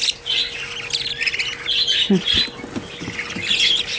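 Budgerigar chicks chirping in quick, high cheeps, the begging calls of hand-fed nestlings. A few low knocks come a little past two seconds in.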